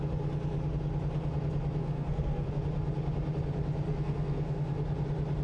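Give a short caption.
Semi truck's diesel engine running steadily at highway cruise, heard from inside the cab as a constant low drone with road noise over it.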